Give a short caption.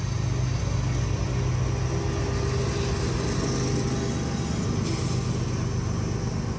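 Norfolk Southern freight train rolling past.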